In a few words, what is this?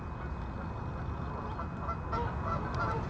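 goose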